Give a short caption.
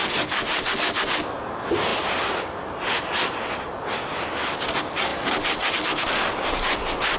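A rag in a gloved hand rubbing Anchorseal end-grain sealer onto the sawn ends of timber beams.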